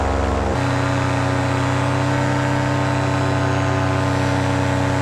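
Paramotor's two-stroke engine and propeller running steadily in flight, heard close up from the pilot's harness. About half a second in, the engine's tone changes abruptly to a new steady note.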